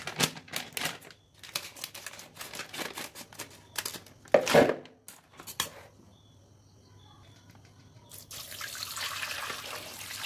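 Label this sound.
plastic packet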